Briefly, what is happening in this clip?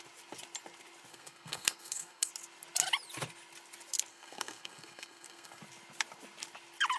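Scattered sharp knocks and taps: a Pomeranian knocking to be let out.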